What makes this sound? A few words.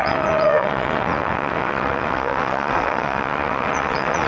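rooster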